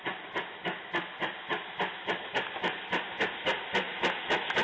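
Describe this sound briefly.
Steam locomotive working a passenger train.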